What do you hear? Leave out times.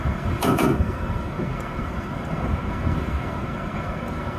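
Steady low background rumble.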